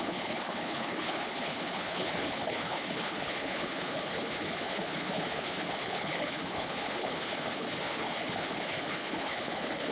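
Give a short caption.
A shallow, rocky stream rushing steadily over stones, a constant even rush of water.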